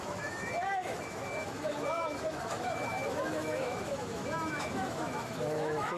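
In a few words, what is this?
warning beeper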